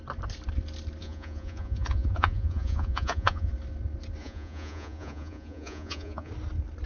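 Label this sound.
ratchet wrench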